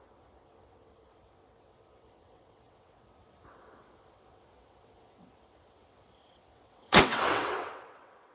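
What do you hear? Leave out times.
A few sharp metallic clicks as a lever-action rifle is handled and readied.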